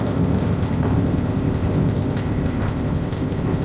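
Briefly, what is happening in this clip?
Electrolux tumble dryer running with a load of laundry: a steady low rumble from the turning drum and motor, with a few faint clicks as the clothes tumble.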